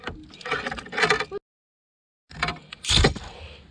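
Handling noise as a caught bass is unhooked and lifted: irregular rustling and knocks, broken by about a second of dead silence where the audio drops out, then a short loud rush of noise about three seconds in.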